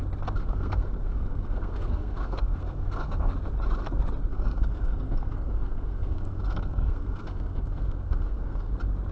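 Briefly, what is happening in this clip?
Four-wheel drive driving along a rough sandy desert track, heard from inside the cab: a steady low drone of engine and tyres with frequent knocks and rattles as the vehicle bounces over the ruts.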